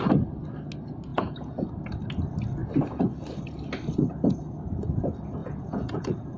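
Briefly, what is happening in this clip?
Water lapping and slapping against a fishing kayak's hull, with irregular knocks and clicks from fishing tackle being handled in the boat.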